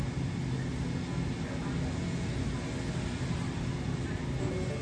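Convenience store ambience: a steady low hum with faint voices of people in the background.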